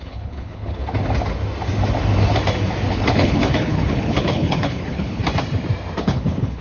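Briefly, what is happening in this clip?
A JR Shikoku 2700-series diesel limited express passing.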